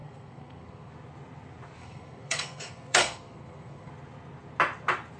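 A metal slotted spoon and dishes clinking: four short sharp clinks, a pair about two seconds in and another pair near the end, over a low steady background hum.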